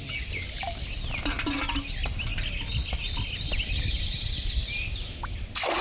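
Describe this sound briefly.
Birds chirping throughout over a low outdoor rumble.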